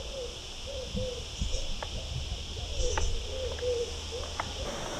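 A steady high-pitched insect chorus shrilling without a break. A soft, low warbling call repeats several times a second under it. Two brief louder rustles come about two and three seconds in.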